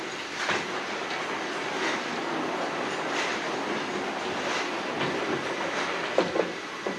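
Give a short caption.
Duckpin bowling alley sound: a steady low rumble of balls rolling.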